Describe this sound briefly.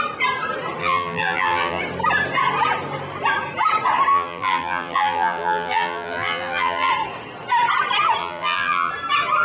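Pit bull terriers barking over the murmur of a crowd.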